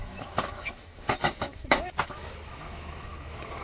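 Stunt scooter on skatepark concrete: a quick series of sharp clacks from the deck and wheels hitting down in the first couple of seconds, then the wheels rolling steadily.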